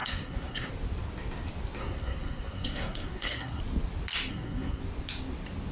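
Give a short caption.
Scattered sharp clicks and small pops, about ten at irregular intervals, as fingers press and work soft slime with a small plastic cap.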